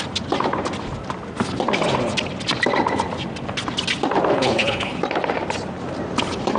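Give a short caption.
Tennis balls struck by racquets and bouncing on a hard court during a long baseline rally.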